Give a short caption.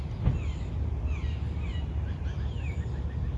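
Small birds chirping continually over a steady low outdoor rumble.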